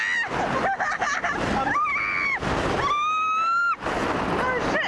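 Riders screaming on the Behemoth steel roller coaster: three long, high-pitched screams, near the start, about two seconds in and about three seconds in, over a steady loud rush of wind and train noise.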